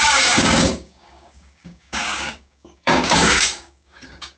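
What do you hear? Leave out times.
Cordless drill driving screws through the side of a recessed medicine cabinet into the wall, in several short bursts, with clicks and knocks of handling between them.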